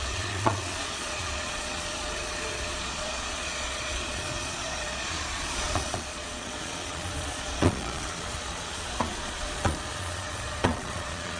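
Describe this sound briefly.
Hair dryer blowing steadily on clear paint protection film as it is peeled off car paint, with a scattering of sharp crackles and snaps from the film.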